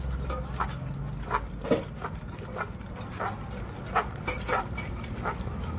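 Wooden pestle pounding and mixing som tam dressing in a large mortar: a hollow knock about twice a second, unevenly spaced, working the chilli, sugar, fish sauce and lime juice together.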